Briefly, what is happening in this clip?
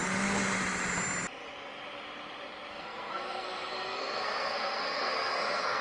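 Dynamax Xtreme Pro 127 mm electric ducted fan of a large RC model jet, whining steadily at or near full throttle in flight.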